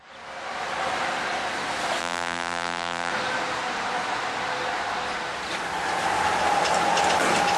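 Steady outdoor background noise with a faint hum, growing a little louder in the second half, and one sharp click near the end.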